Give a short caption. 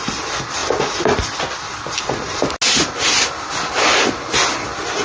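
Thin egg-noodle dough being rolled out with a long wooden rolling pin on a floured wooden board.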